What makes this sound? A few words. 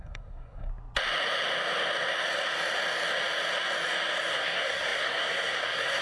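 pressure washer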